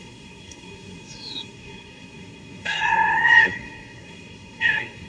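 An animal's drawn-out, meow-like call about two and a half seconds in, slightly rising in pitch, then a shorter call near the end.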